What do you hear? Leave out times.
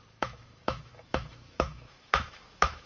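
Chopping.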